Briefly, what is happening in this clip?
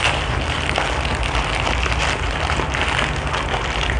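Paper food wrapper crinkling and rustling as it is unfolded and peeled off a portion of rice, a continuous crackle of small crisp clicks.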